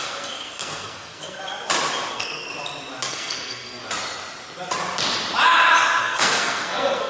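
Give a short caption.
Badminton rackets striking the shuttlecock in a fast doubles rally.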